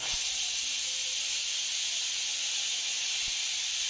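Pressure cooker whistle: steam suddenly bursts out past the weighted vent with a loud, steady hiss. It is the single whistle that marks the moong dal and spinach as cooked.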